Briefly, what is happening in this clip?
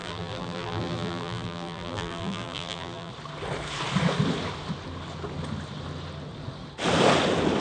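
Small waves washing against the rocks and shore, with wind on the microphone.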